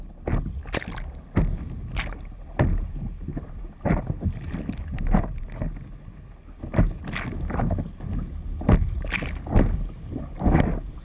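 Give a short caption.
River whitewater rushing and splashing against a stand-up paddleboard, heard up close from the board at water level: a steady low rumble with frequent irregular splashes.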